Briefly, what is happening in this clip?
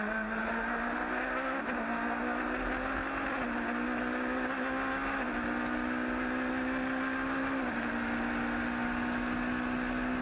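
Norma M20FC prototype race car's engine heard from the cockpit at racing speed.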